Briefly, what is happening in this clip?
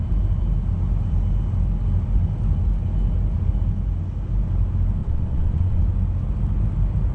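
Steady low drone of a truck's engine and tyres heard from inside the cab while cruising on a wet highway.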